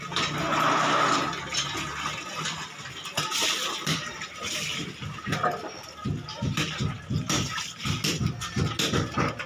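Water poured from a dipper splashing over a cut blue marlin on wet concrete, then a large knife striking the fish's skin in regular strokes, about one every three-quarters of a second.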